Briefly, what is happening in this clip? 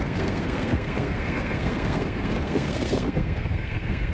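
Wind buffeting the microphone at the open door of a Rajdhani Express coach running at speed, over the steady rumble of the train on the track.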